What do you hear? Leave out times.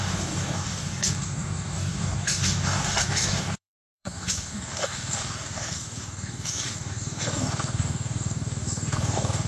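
Water sloshing and splashing as a person wades through shallow muddy water and scoops with a woven bamboo fishing basket.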